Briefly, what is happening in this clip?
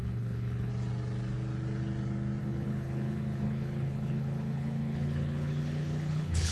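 1994 Chevrolet K1500 pickup's engine, heard from inside the cab, revved while standing still.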